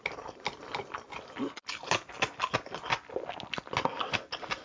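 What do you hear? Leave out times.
Close-miked eating.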